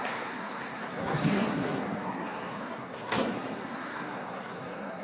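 Ice hockey play at rink level: a steady wash of skating and arena noise, with a heavier thud about one and a half seconds in and a sharp bang against the boards or glass about three and a half seconds in.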